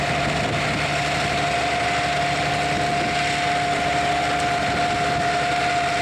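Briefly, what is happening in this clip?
Deutz-Fahr AgroStar 6.81 tractor's six-cylinder diesel running steadily under load as it pulls a Dewulf trailed harvester, the harvester's machinery running with it and a steady high whine throughout.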